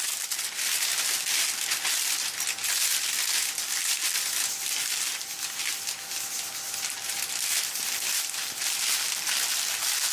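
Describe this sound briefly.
Clear plastic bags crinkling and rustling continuously as they are handled and opened, one bag being put inside another to double-bag, with many sharp crackles.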